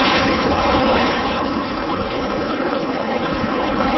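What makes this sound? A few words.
surf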